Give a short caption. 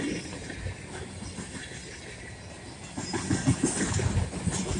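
Freight train of loaded flatcars rolling past close by: steel wheels clattering over the rail joints in a continuous rumble.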